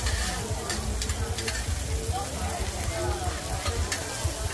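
Food sizzling in hot oil at a street food stall, with scattered sharp clicks over a steady low rumble.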